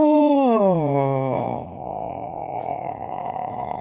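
A man's long, drawn-out "ohhh" of excitement, held high and then sliding down in pitch over about two seconds, trailing off into a quieter, rougher sound.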